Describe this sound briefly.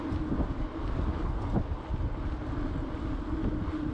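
Bicycle rolling along a paved path.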